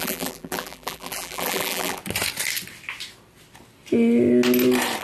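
Copper pennies from a freshly opened roll clinking and sliding against each other as they are spread out and pushed around by hand on a wooden tabletop. A short steady low hum lasting about a second sounds a little past the middle.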